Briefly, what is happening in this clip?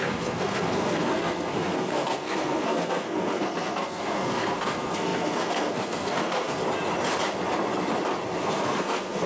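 Passenger train running, heard from inside a carriage with open windows: a steady rumble of wheels on track with frequent clicks and rattles.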